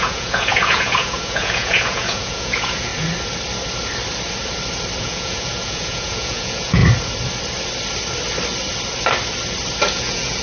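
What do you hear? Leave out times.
Diced onions starting to sizzle in heating olive oil in a stainless steel pot, a steady quiet hiss.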